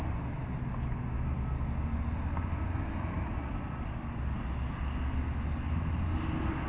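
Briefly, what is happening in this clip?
Steady low rumble of road traffic, with a tanker truck driving along the road.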